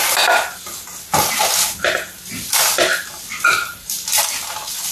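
Crumbly ground date-and-almond mixture being shaken out of a plastic food-processor bowl into a metal loaf tin: a string of short, irregular scrapes and knocks as it falls and the bowl is jostled.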